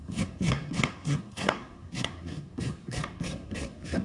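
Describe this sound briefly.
A kitchen knife slicing a carrot on a cutting board.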